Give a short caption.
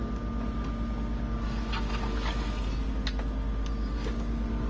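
Diesel engine of compact earthmoving equipment running steadily under work, with whining tones that come and go and several short bursts of hiss.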